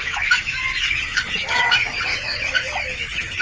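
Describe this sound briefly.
A large brood of Muscovy ducklings peeping continuously in a dense, high-pitched chorus.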